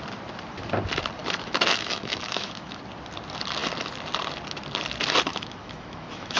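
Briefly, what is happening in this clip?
A dog chewing and tearing at a striped paper bag: irregular crinkling and crackling of paper, with a few sharper, louder crackles.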